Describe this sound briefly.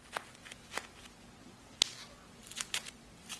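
A thin, clear glitter-slime bubble squeezed and crumpled in the hand, giving a series of sharp, irregular crackles and pops.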